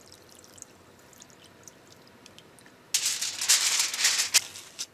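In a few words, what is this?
aluminium foil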